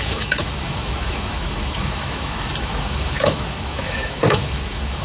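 Tableware clicking and knocking on a table: a few light clicks, then two sharp clinks about a second apart.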